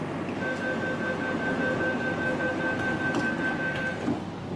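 MTR C-Train metro car heard from inside while it brakes into a station: steady running noise with a held high-pitched tone for about three and a half seconds, then a brief thump near the end.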